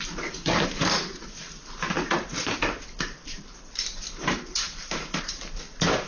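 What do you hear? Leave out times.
Irregular crunching and scraping of boots and climbing gear on snow and rock during a rappel, with sharp clicks and knocks and a few longer scrapes.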